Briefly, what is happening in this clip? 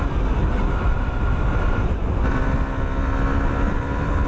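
Yamaha R15 v2's single-cylinder engine running at road speed. Its pitch climbs slowly and drops back a few times as the throttle and gears change, under a heavy rush of wind on the microphone.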